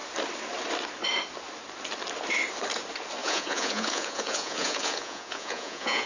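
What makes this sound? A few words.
guinea pig chewing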